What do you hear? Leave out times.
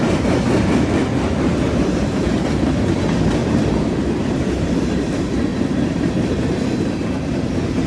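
Freight train's covered hopper and tank cars rolling past close by.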